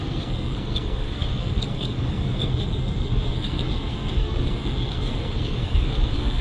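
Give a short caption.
Wind gusting on an outdoor nest-cam microphone, a low rumble that swells a few times. Faint brief high-pitched chirps come and go over a thin steady high hiss.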